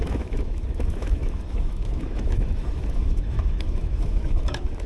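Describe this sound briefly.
CUBE Cross Race Pro gravel bike rolling over a dirt and grass forest track: steady tyre rumble and wind buffeting the action camera's microphone, with scattered knocks and rattles as the bike goes over bumps.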